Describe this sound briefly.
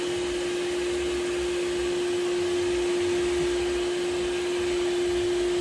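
Kärcher Puzzi 10/1 spray extractor's suction motor running with a steady whine, the hand upholstery nozzle drawing air and water through seat fabric.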